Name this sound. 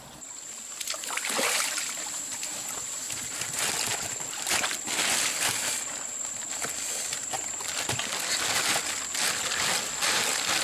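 water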